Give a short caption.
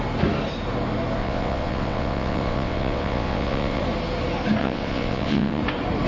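LNER B1 4-6-0 steam locomotive rolling slowly past at close range, with a steady hiss of steam.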